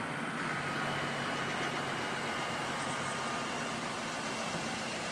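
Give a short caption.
Diesel engines of heavy cab-over trucks running steadily at low revs as they roll slowly past.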